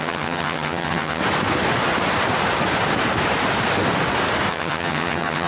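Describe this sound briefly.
Steady rain falling on the paddies, an even hiss at a constant level.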